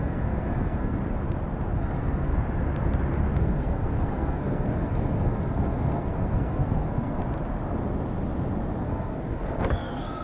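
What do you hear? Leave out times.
Yamaha Sniper 150's single-cylinder four-stroke engine idling.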